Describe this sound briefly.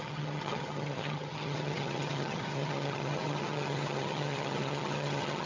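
Porsche Cayenne S's 3.6-litre twin-turbo V6 running at low revs as it crawls off-road over mud and stones, with tyre and water-splash noise and a few sharp knocks of stones. The sound changes abruptly a few times.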